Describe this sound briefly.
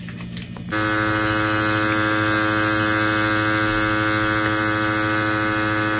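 A few faint clicks.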